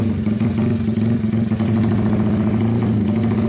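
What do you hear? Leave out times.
Honda Tiger drag bike's single-cylinder engine, bored up to 300cc, running steadily.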